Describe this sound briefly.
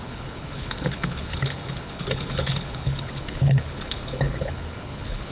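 A large bird clinging and flapping at a mesh tube seed feeder: scattered clicks, taps and scrabbling of claws and wings against the feeder.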